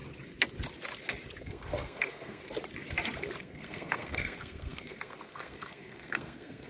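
Choppy water slapping against a small fishing boat's hull, with wind rumbling on the microphone and scattered light knocks and clicks from the boat.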